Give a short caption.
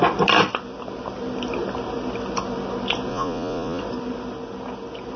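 Utensil clinking against a glass bowl: a few sharp clinks.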